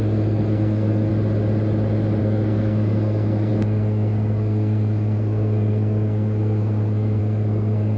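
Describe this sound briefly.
Cabin sound of a small high-wing plane in flight: the steady drone of its piston engine and propeller, with a strong low hum and a few steady higher tones above it.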